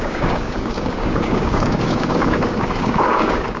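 Mountain bike riding fast over a bumpy dirt trail: a steady rush of wind on the microphone mixed with tyre noise and small clicks and rattles from the bike over bumps. Right at the end the rider gives a short whoop.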